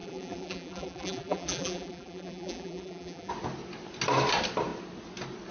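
Small clicks and taps of fingers handling small parts against a metal graphics-card heatsink, with a louder clatter of clicks about four seconds in.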